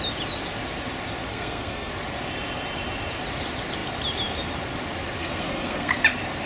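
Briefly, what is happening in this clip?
Small birds chirping and calling here and there over a steady low background rumble.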